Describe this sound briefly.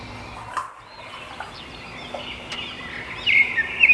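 Chickens calling.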